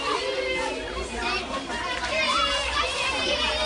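A crowd of excited schoolchildren shouting and cheering all at once, many high voices overlapping.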